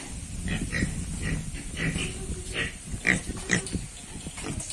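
Pigs grunting, a run of short grunts about twice a second, with a couple of sharp clicks at the start.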